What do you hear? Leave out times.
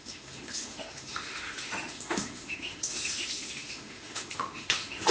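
Shallow bathwater sloshing and splashing as Cayuga, Swedish and Indian Runner ducklings paddle about in a bathtub, with a few short, faint peeps.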